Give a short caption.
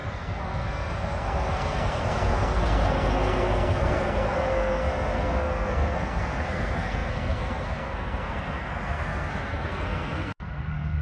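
Heavy trucks driving past on a highway.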